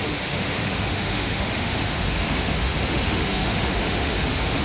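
Steady, even rushing noise with no rhythm and no distinct events, filling a large glass-domed indoor garden.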